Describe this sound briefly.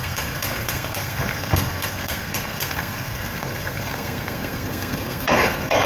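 Metal spoon scraping and clinking against a frying pan and a plate as cooked chicken mince filling is scooped out, over a faint steady sizzle of hot oil.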